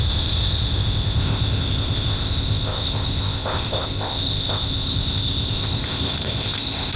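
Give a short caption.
Insects chirring in a steady high trill over a low background rumble.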